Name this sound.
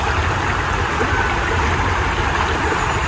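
river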